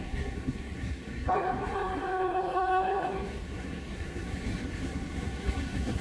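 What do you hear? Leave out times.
Indian Railways passenger coaches rolling past with a steady rumble and wheel clatter.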